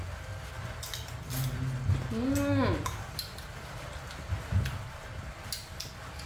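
Eating sounds: slices of unripe green mango dipped into and knocked against a ceramic bowl of sauce and chewed crisply, heard as scattered clicks and taps. About two and a half seconds in, a short hum from a voice rises and falls.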